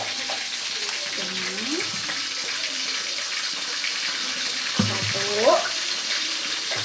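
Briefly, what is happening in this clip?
Catfish frying in hot oil in a wok, a steady sizzle, with a few light knocks of a metal spoon as oil is ladled into a pan. Short vocal sounds come through now and then.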